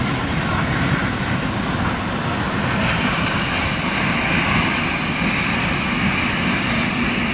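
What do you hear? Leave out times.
Loaded open freight wagons rolling away over the rails, a steady rumble and rail hiss that fades slowly as the train recedes.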